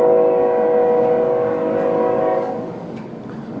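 Train horn sounding one long held chord of several steady tones, fading out about three seconds in.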